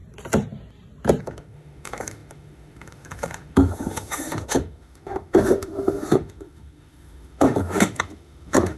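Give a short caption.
Small items being picked up, moved and set down in a dresser drawer.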